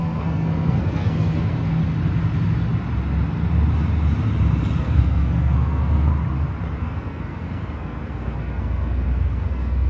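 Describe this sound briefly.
Motor vehicle engine running.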